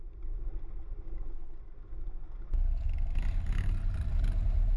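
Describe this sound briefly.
A group of Harley-Davidson V-twin motorcycles riding slowly together in traffic, their engines rumbling steadily at low speed.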